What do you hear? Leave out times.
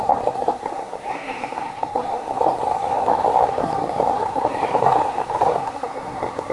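Water pouring in a steady stream from a kettle into a cast-iron teapot, splashing onto the loose tea leaves inside.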